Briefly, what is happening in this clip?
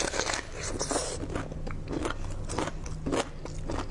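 Biting and chewing of a crisp peeled bamboo shoot.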